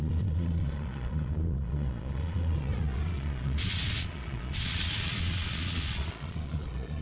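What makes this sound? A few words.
cutting torch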